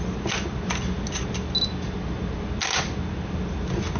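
Canon 60D DSLR taking a shot from the BG-E9 battery grip's shutter button. A click comes first, then a short high focus-confirmation beep, and about a second later the mirror and shutter fire in a quick double snap, the loudest sound.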